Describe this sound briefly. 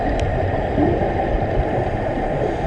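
Underwater sound of scuba divers' exhaled regulator bubbles gurgling over a steady muffled rush of water.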